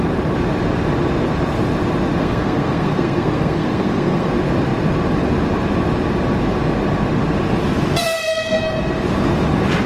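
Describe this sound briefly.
Locomotives running at a station platform.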